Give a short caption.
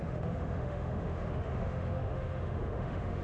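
2018 Honda Grom's 125 cc single-cylinder engine running steadily at road speed through a Yoshimura RS-2 exhaust.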